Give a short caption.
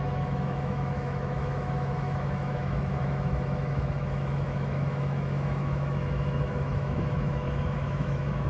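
NICHIJO HTR265 rotary snowplow at work, its engine running steadily under load while the blower casts snow through the chute into a dump truck alongside. A steady engine drone over a constant rush of thrown snow.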